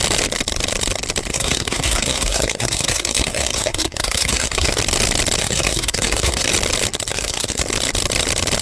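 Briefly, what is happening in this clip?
Wind rushing over the microphone of a bicycle-mounted camera on a fast descent down a gravel road, with tyres crunching and frequent knocks and rattles over the bumps.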